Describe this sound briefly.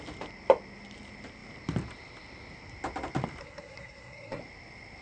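Slow, uneven footsteps of heavy work boots on a wooden plank floor.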